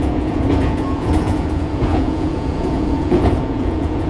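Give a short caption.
Tobu 6050-series electric train running between stations, heard from inside the motor car behind the driver's cab: the steady hum of its TM-63 traction motors and gearing over a low rumble, with frequent clicks of wheels over rail joints and the rattling of loose doors.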